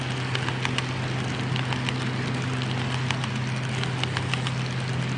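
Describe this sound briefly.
HO-scale model freight train of covered hopper wagons rolling past, the wheels clicking quickly and irregularly over the rail joints, over a steady low hum.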